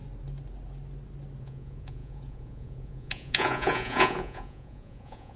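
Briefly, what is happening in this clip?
Scattered light clicks and taps as a bread maker's control board and a soldering iron are handled while a relay is desoldered from the board, over a faint steady low hum.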